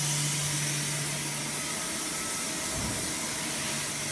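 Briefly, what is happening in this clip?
Steady hum and hiss from the running auxiliary equipment of a powered-up Okuma MX55 VA vertical machining center: electric motor-driven pumps and cooling units.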